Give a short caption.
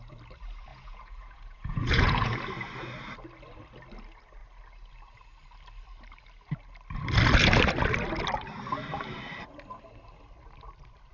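Scuba diver breathing through a regulator underwater.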